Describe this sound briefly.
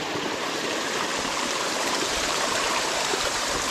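Water of a small forest waterfall and its stream rushing steadily.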